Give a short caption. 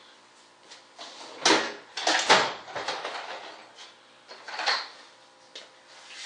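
Hard objects being handled and set down: a few scattered clunks and clatters.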